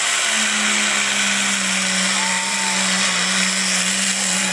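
Diesel pulling truck's engine running flat out under load as it drags the sled, a loud, steady high-revving drone with almost no change in pitch. The heavy black smoke shows it is fuelled hard at full power.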